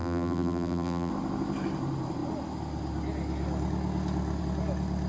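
Off-road 4x4's engine running steadily; its note changes about two and a half seconds in and then settles into a lower, steady drone.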